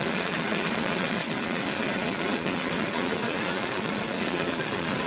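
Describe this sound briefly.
Railway motor trolley running along the track.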